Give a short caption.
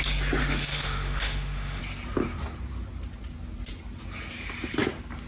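Scattered sharp clicks and small metallic clatter of a lazy-tong pop rivet gun being handled: picked up, loaded with a rivet and its scissor arms opened out.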